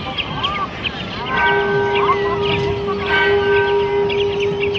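Many birds calling and chirping. About one and a half seconds in, a long steady held tone joins and carries on to the end.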